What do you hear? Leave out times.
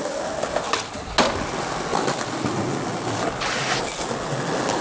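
Skateboard wheels rolling over street pavement.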